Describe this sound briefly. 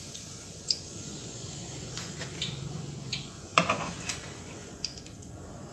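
Metal kitchen utensils clinking and clattering against plates and a frying pan in three short bursts.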